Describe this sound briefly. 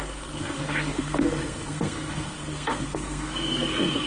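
Steady low hum with a faint high whine that drops out and comes back. Scattered clicks and knocks run over it.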